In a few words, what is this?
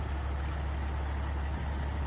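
truck engine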